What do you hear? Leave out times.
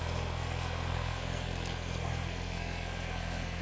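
Kubota L3901 compact tractor's diesel engine running steadily.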